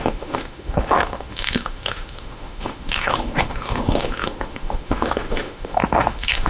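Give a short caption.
Close-miked biting and chewing of a flaky, cream-filled croissant pastry, with sharp crunches of the crisp laminated crust coming again and again.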